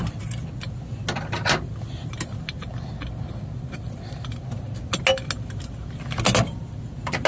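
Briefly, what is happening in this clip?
Scattered metallic clinks and taps from the parts of a Coleman 508 camp stove as its burner and generator assembly is fitted onto the fuel tank.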